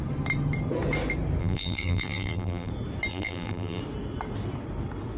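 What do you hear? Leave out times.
Miniature steel toy frying pans clinking against each other.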